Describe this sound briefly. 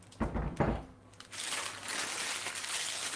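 Baking parchment rustling and crinkling as fresh loaves are handled out of cast-iron pots onto a wire cooling rack, in several stretches, with a few single knocks and a quick run of light taps.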